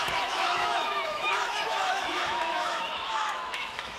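Crowd of spectators shouting and cheering, many voices at once, with a few sharp knocks among them.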